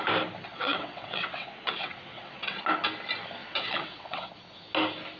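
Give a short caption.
A slotted metal spatula stirring mushrooms in a watery masala inside an aluminium Prestige pressure cooker. It scrapes and clinks against the pot at an uneven pace, with a handful of sharper knocks.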